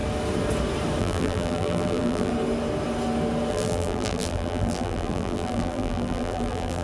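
Steady mechanical hum of airport machinery heard inside an enclosed passenger jet bridge, a constant whirring noise with several steady tones, with a few light clicks about halfway through.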